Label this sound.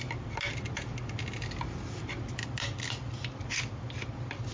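gun mechanism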